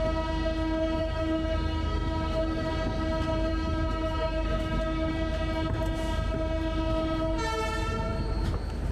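Indian Railways train horn sounding in one long steady blast as the train pulls out of the station. A second horn tone joins about 7.5 seconds in, and both cut off together about a second later. The low rumble of the moving train runs underneath.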